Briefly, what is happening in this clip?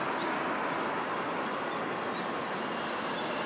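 Steady, broad roar of a passing vehicle.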